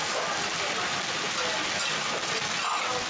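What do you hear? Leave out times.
Food sizzling on a hot steel teppan griddle, with metal spatulas scraping and clicking against the plate again and again as an okonomiyaki is turned and the griddle worked.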